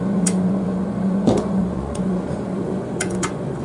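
Small metal screw and screwdriver clicking against the sheet-metal case of a Hikvision DVR as a hard-disk screw is set into its hole: a few sharp ticks, the loudest knock about one and a half seconds in and a quick cluster near the end, over a steady low hum.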